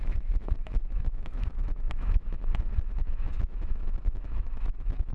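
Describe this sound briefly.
Wind buffeting an action camera's microphone: a steady low rumble broken by frequent small knocks and crackles.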